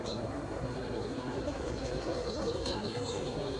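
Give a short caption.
Small songbirds singing repeated chirping and trilling phrases over a steady low background noise.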